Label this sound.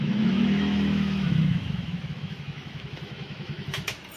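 vehicle engine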